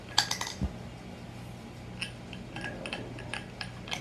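Small clicks and light scraping from a handheld flashlight being reassembled, its cap being twisted back on after the batteries go in. There is a quick cluster of clicks about half a second in, then scattered light ticks.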